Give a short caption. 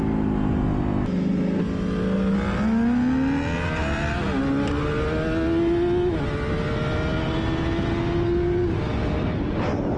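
Sport motorcycle engine in a roll race.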